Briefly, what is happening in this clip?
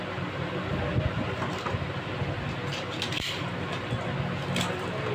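Handling noise from fitting an RO water purifier's booster pump: a handful of short clicks and knocks of plastic and metal parts.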